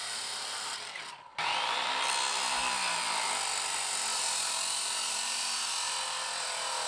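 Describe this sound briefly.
Abrasive chop saw cutting 1-inch square steel tubing: a loud, high, gritty grinding of the disc through the metal.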